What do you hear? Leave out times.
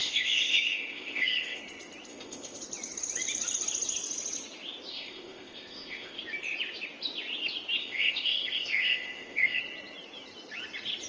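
A flock of house sparrows chirping and chattering in the garden trees.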